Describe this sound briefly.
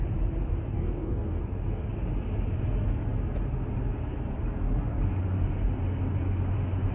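Steady engine and road noise of a moving car, heard from inside the cabin as a low, even rumble.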